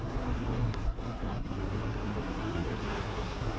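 Wind buffeting the camera microphone at an open car window, a dense, steady low rumble.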